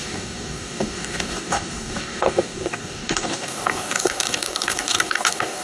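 Plastic clicks and knocks from a Milwaukee M18 cordless chainsaw being handled as its battery pack is taken out, with one sharp click about two and a half seconds in, then a quick run of light clicks in the second half.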